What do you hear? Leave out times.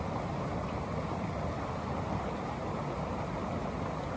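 River water rushing steadily over a waterfall, an even, unbroken roar of flowing and falling water.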